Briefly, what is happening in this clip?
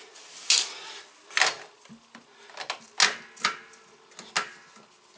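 Plastic clicking and knocking as a PVC union coupling nut is threaded on and tightened by hand.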